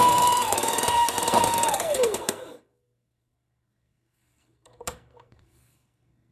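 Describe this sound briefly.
The small DC motor and plastic gearing of a toy kicking-footballer coin bank, overvolted from a bench power supply at over 22 volts.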